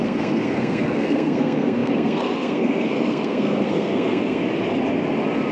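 A pack of NASCAR Cup stock cars passing at full speed, their V8 engines merging into one loud, steady wall of engine noise that does not let up.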